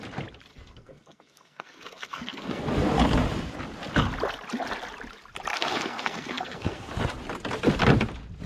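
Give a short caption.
Water sloshing around a canoe in shallow water, with knocks against the hull.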